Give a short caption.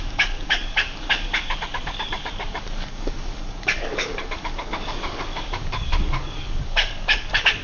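Squirrels barking and chattering.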